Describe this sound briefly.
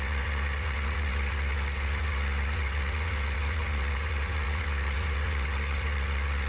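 Paramotor engine and propeller running steadily in flight at cruise throttle.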